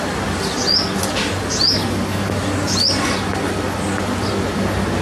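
A bird chirping, with short high notes repeated about once a second.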